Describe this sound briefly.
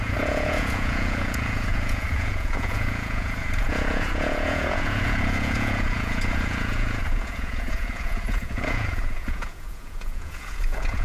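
Yamaha YZ450F four-stroke dirt bike engine running and rising and falling with the throttle on a rocky trail climb.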